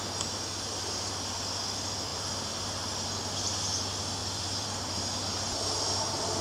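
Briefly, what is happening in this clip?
Insects chirping steadily in a high register over a low hum.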